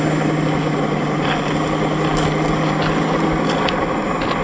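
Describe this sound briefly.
1/10-scale RC crawlers' brushed 540 electric motors and geared drivetrains running with a steady hum, tyres crunching over loose gravel with scattered small pebble ticks.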